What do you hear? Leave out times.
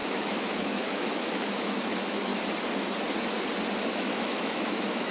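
Small waterfall pouring over rock ledges into a river pool: a steady, even rush of falling and churning water with no deep rumble.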